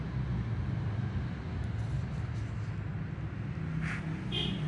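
Steady low rumble of motor vehicles, with a couple of brief high-pitched sounds around three and a half to four and a half seconds in.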